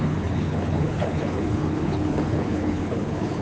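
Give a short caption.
Ohmi Railway 301-series electric train, the line's first chopper-controlled set, approaching from a distance.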